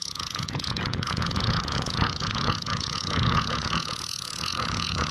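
Fishing reel's line clicker rattling in a rapid, continuous stream of ticks as a hooked catfish is fought on a bent rod. The clicker is stuck on and won't switch off, so it keeps going loudly the whole time.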